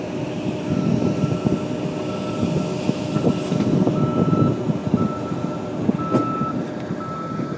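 A diesel locomotive moving along the track, with a steady rumble of engine and wheels and a few sharp knocks. A high-pitched beep repeats over and over from about half a second in until near the end.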